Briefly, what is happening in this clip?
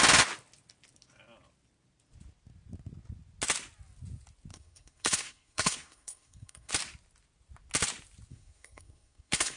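Gunshots from an M16 rifle with a .22LR conversion.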